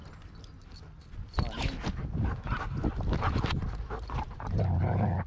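Belgian Malinois panting close to a camera on its harness, with a louder low rumble near the end.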